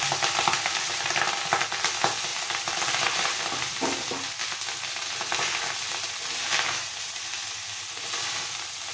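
Soaked rice frying in hot oil in a kadai, sizzling steadily while a spatula stirs it, with scattered clicks and scrapes of the spatula against the pan.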